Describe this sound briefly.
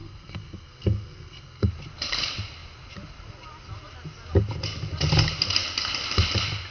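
Continual knocking and rattling handling noise from a camera mounted on a paintball gun that is carried on the move.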